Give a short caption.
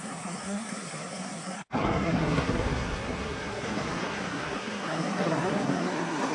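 Steady wash of surf and wind on the shore.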